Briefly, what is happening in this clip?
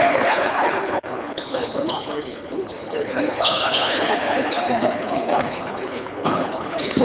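Sounds of a live youth basketball game in a large, echoing gym: a basketball bouncing on the hardwood court, with players' shouts and voices ringing through the hall.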